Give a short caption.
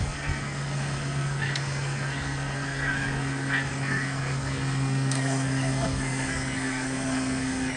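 Wild turkeys calling in a scratchy, chattering run of calls over a steady low hum.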